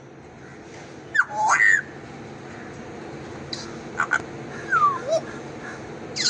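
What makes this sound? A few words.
parrot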